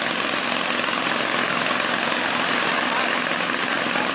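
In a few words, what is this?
motor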